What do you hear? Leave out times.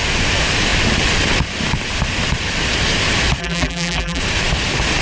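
Steady hiss, with scattered light ticks of a stylus tapping and dragging on a tablet screen as handwriting is written.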